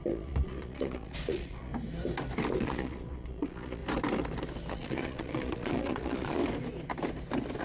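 Blister-packed toy trucks being handled on store peg hooks: irregular plastic-and-cardboard clicks, taps and rustles over a steady low store hum.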